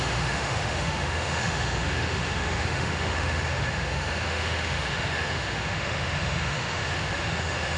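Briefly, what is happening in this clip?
Jet fighter engines running at taxi power.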